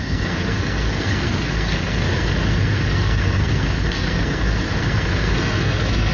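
Steady low rumble of road traffic, an engine running with no distinct events.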